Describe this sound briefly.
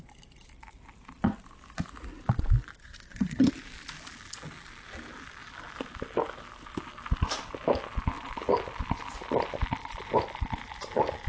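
Draft beer glugging out of a plastic bottle into a glass mug.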